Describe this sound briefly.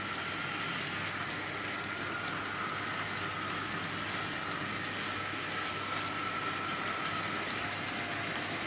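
Several Märklin H0 model trains running together on stamped-metal M-track: a steady rattling rumble of metal wheels on the rails.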